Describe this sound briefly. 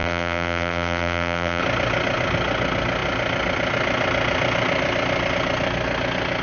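Vehicle engine idling steadily.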